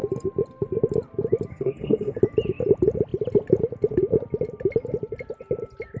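ASMR triggers from a translucent ball-shaped object being squeezed and handled by hand, a fast, continuous run of soft clicks and squeezes, many a second.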